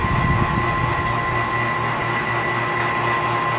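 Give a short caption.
Electric refrigeration vacuum pump running steadily, a high whine over a low hum, evacuating an R32 air-conditioner system after a leak so that no air is left mixed in the lines.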